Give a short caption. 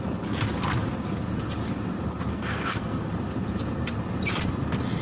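Steady low rumble inside a car's cabin.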